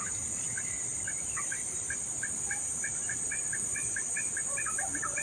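A bird calling faintly: a run of short, evenly pitched notes, slow at first and speeding up toward the end, over a steady high hiss.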